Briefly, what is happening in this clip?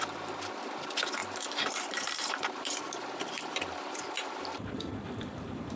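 Close-miked eating sounds: noodles slurped and food chewed, with chopsticks and a spoon clicking against bowls and a metal ramen pot.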